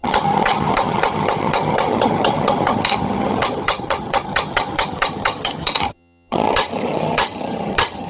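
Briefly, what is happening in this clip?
Hand hammer striking a red-hot steel rebar knife blade on an anvil.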